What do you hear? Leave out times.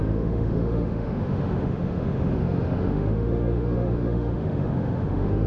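Motorcycle engine running under way, its pitch rising and falling several times with throttle and gear changes, over a steady rush of wind noise.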